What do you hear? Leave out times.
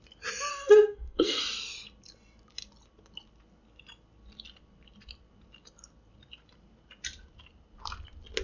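Snow crab leg shells cracking and snapping as they are broken apart by hand, with close-up chewing and wet mouth sounds. The sounds come in scattered short bursts with quiet gaps between them.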